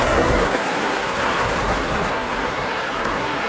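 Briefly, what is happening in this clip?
Violent storm.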